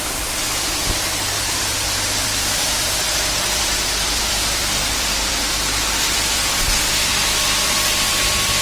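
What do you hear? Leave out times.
Aeration bubbling from air stones in biofloc tanks, fed by a Resun LP-200 air pump: a steady, even hiss of churning, foaming water, with a low steady hum underneath.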